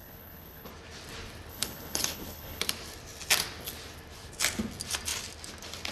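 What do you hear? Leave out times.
Adhesive tape being unrolled and pressed along car window glass: scattered short rasps and crackles.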